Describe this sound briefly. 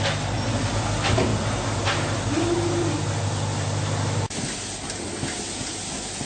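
Automated cactus-cutting planting machine running.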